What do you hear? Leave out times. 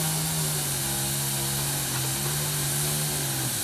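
Live-steam miniature locomotives hissing steam steadily.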